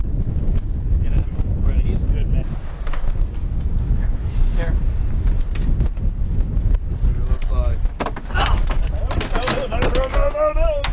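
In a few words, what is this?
wind noise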